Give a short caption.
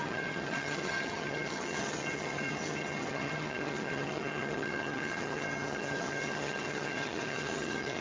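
Covered grain hopper cars of a freight train rolling past close by: a steady rumble of steel wheels on rail with irregular clacks, and a steady high metallic squeal from the running gear.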